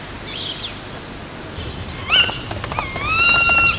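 A few faint bird chirps, then from about halfway the low shuffle of a crowd walking. Near the end comes a long whistling call that rises and then holds its pitch.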